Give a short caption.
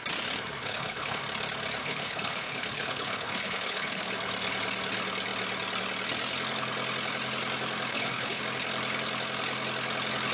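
Zetor Crystal 8011 tractor's freshly rebuilt diesel engine running on its first start. It holds steady idle and fast-idle speeds, with its speed stepping up and down several times.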